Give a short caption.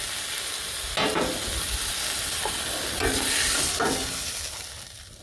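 Tri-tip steak sizzling steadily on a hot Blackstone steel griddle, with a few sharp clicks of a metal spatula against the plate.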